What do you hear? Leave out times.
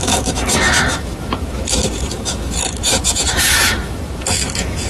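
Stampin' Blends alcohol marker's fine tip rubbing faintly across cardstock in short, irregular strokes as leaves are coloured in.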